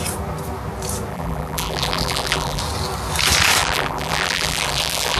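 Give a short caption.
Rustling and crinkling of a new MacBook Pro's protective wrap and packaging as the laptop is unwrapped and lifted from its box.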